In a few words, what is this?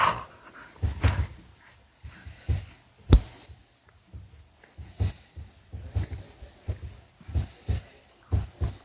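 dog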